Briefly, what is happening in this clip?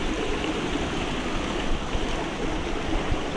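Rocky forest stream running over small cascades.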